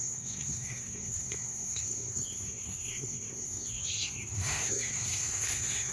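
Steady high-pitched trilling of insects, with a few faint short bird chirps.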